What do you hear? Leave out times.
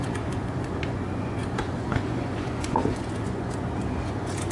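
Pages of a stapled paper booklet being turned by gloved hands: light paper rustles and a few sharp page snaps.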